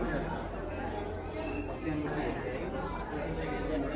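Indistinct chatter of many overlapping voices from a crowd of aquarium visitors, over a steady low hum.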